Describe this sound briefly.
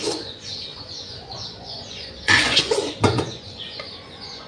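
Metal spoon clinking against a metal mixing bowl and a plate as sticky dumplings are scooped across.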